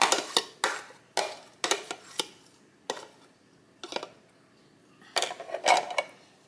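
A metal fork clicking and scraping against a plastic container as beaten eggs are worked out of it into the pan: a string of sharp, spaced taps, with a quick run of clicks near the end.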